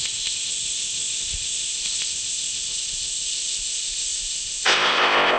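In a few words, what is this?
gunshot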